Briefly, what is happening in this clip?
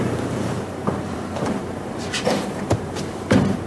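Slow, uneven footsteps and knocks of a patient climbing wooden rehabilitation training stairs while gripping the handrail. About five sharp knocks at irregular gaps.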